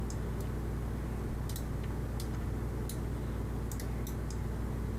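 Computer mouse clicking: about a dozen short, sharp clicks at uneven intervals, over a faint steady low hum.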